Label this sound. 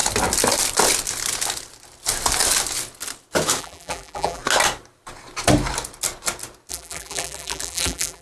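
plastic wrapper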